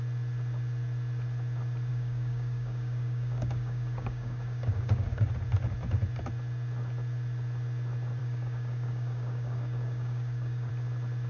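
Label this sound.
computer keyboard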